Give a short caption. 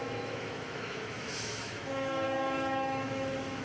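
Approaching train's locomotive air horn sounding a chord of several notes in three blasts.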